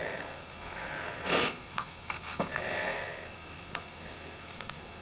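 One short, sharp sniff about one and a half seconds in, with a few separate sharp clicks scattered after it.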